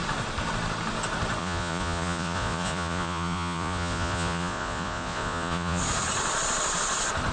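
Motorcycle engine idling steadily and faintly, with a burst of high hiss for about a second and a half near the end.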